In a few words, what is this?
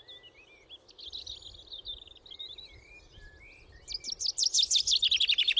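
songbird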